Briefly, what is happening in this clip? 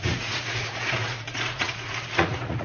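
Kitchen prep sounds: a refrigerator drawer opened and groceries handled.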